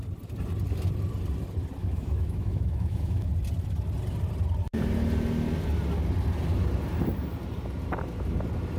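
Three-wheeled auto rickshaw's small engine running as it drives, with road noise, heard from inside the open passenger cabin: a steady low drone that breaks off briefly a little past halfway.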